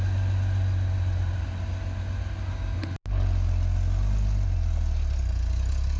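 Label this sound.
car engine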